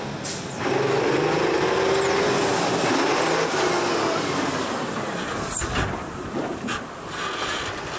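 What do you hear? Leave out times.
Faun SLT 50 8x8 tank transporter's diesel engine running under load as the truck drives over a sandy track.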